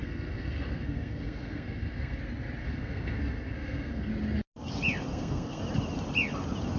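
A steady low outdoor rumble, broken by a brief dropout about four and a half seconds in. After it, a bird gives two short chirps that slide downward, over continuing low background noise.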